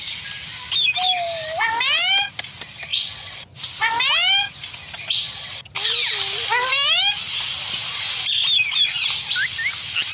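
Rose-ringed parakeets calling: rising, upward-sweeping calls repeated every second or two, over a steady high hiss that stops near the end.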